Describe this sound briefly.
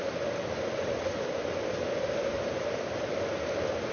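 Steady rain falling on corrugated-metal roofing and wet brick paving, an even unbroken hiss.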